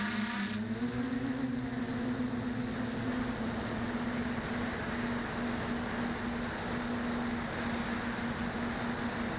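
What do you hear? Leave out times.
DJI F450 quadcopter's electric motors and propellers, heard from a camera on the drone itself: a steady buzzing hum that wavers a little in pitch, under a rush of wind noise.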